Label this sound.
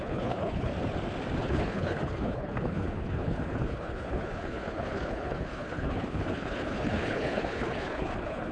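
sea waves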